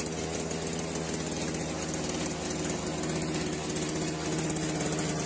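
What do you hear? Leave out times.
Small two-stroke engine of a Chinese petrol brush cutter running steadily after a cold start.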